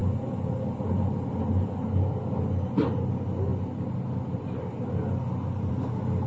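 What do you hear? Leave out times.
Crane's diesel engine running steadily under a suspended load.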